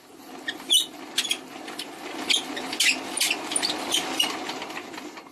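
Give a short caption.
Norman flat-twin engine being turned over by hand to test the magneto for spark: a brief squeak.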